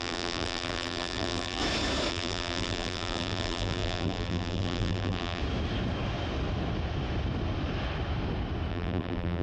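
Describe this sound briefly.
Boeing C-17 Globemaster III's four turbofan engines running as the transport passes on landing.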